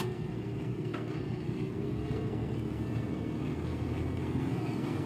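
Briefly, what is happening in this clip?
Pressure washer running with a steady motor hum, its high-pressure water jet hissing loudly against the forklift's metal in two stretches.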